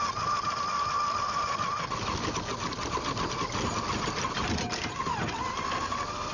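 Electric anchor windlass whining steadily as it hauls in the anchor chain, with a fast rattle of chain links running in. The whine dips and recovers once about four and a half seconds in, then fades out near the end.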